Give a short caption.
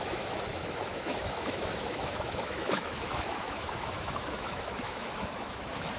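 Steady rushing of running water, like a stream.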